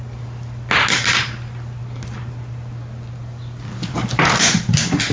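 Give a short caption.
A pencil clattering on a hardwood floor.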